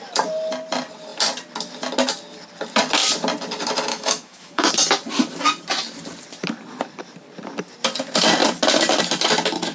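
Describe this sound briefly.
Metal wrench clinking and knocking against the exercise bike's pedal crank, and its plastic side shroud being handled. Scattered irregular clicks and knocks.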